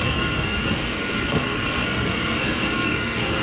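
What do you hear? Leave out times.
Air-conditioning condensing unit running.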